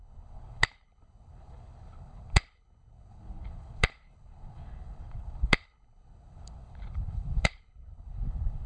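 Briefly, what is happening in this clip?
Copper-tipped pressure flaker popping flakes off the edge of an Alibates flint preform.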